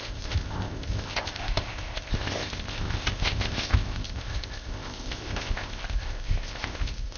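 Wind buffeting an action-camera microphone during a fast enduro mountain-bike descent on a dirt trail, a steady low rumble. Tyre noise over the ground with frequent clicks, knocks and rattles from the bike.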